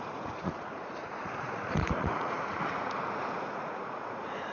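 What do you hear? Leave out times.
Sea water sloshing and splashing around a sea kayak as it is paddled.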